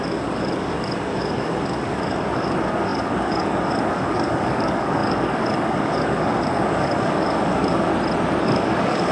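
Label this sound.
jet airliner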